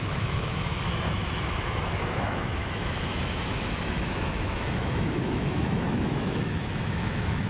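Jet engines of an Airbus A340 running at low taxi power: a steady rumble with a hiss over it.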